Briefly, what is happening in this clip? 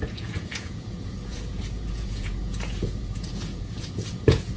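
Potato masher pressed repeatedly into boiled potatoes in a glass bowl.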